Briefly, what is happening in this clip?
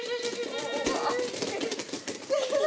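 Several children's voices chattering and calling out over one another.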